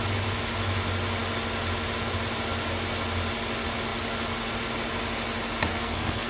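Steady fan-like mechanical hum with a low drone and a faint even tone. A brief click about five and a half seconds in as the soldering iron tip is pushed into its brass-wool cleaner.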